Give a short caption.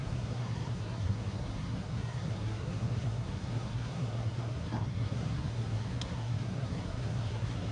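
Steady road and engine noise inside a car cruising on a motorway: a low, even drone with tyre hiss.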